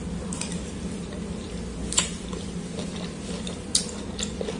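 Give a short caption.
Metal spoon and fork clinking and scraping on a plate at irregular intervals as food is scooped up, over a steady low hum.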